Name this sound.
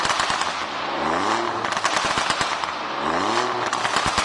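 car engine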